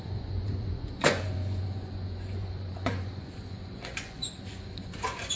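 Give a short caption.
Sharp metallic clicks and knocks as the stainless steel brush drum of a capsule polisher is handled and its bearings are seated into their slots on the frame.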